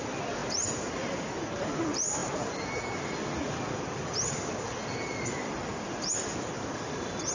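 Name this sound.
bird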